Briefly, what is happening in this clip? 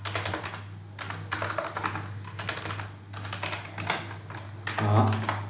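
Typing on a computer keyboard: an irregular run of key clicks as text is deleted and retyped, over a steady low hum.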